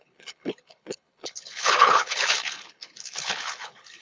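Clear plastic sleeves of scrapbook paper packs crinkling as they are handled, in two bursts: the first about one and a half seconds in, the second about three seconds in.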